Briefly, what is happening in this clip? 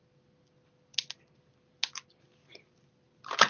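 Scattered light clicks and taps of paper cardstock being handled and pressed down on a craft mat, as foam adhesive dimensionals are set on a card and a die-cut piece is laid onto them.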